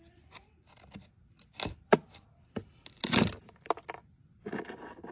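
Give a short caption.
Rotted, termite-eaten wood in a door frame being pried and broken out with a screwdriver and the claw of a hammer: a run of sharp cracks and scrapes.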